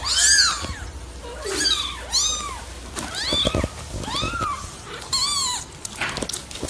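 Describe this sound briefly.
Kittens mewing over and over.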